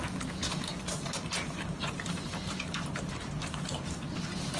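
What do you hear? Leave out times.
Akita puppies suckling from their standing mother: rapid, irregular wet smacking and clicking from several mouths at once.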